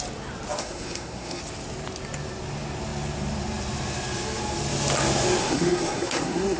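A motorcycle wiring harness's plastic connectors and taped wires being handled, giving a few sharp clicks, over a steady low hum that grows louder about five seconds in.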